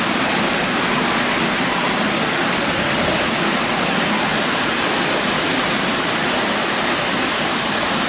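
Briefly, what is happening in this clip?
Steady rush of water pouring into a fish pool, an even hiss that does not change.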